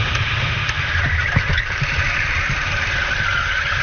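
Go-kart engine running at high revs, heard from on board the kart over a heavy low rumble. Its note drops toward the end as the kart slows into a corner.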